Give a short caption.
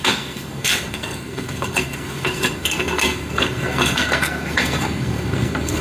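Irregular small metal clicks and taps as a metal tube insert is handled and fitted into a motorcycle muffler outlet and a thin metal pin is pushed into it.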